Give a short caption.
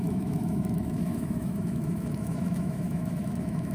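Traeger pellet grill's fan running with the lid open: a steady low hum that never varies in level.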